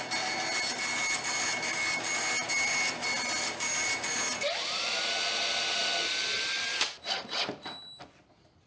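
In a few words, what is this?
saw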